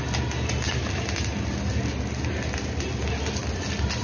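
Food sizzling and spattering on a teppanyaki iron griddle: a steady frying hiss full of fast, irregular crackles, over a steady low hum.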